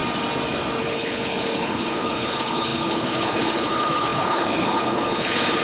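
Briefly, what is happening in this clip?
Steady hum and whine of an aluminium bar induction heating line running: several steady tones over general machinery noise, with a few short clacks along the way.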